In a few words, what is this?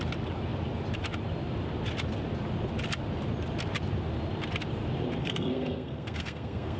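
vehicle engine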